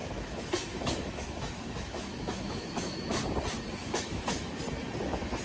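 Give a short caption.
Passenger train's wheels running on the rails, heard from inside a coach: a steady rumble with a few sharp clicks.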